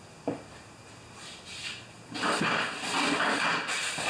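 Handling noises from someone working out of sight: a single knock about half a second in, then, from a little past two seconds, a run of rustling and clattering with sharp clicks as objects are picked up and moved about.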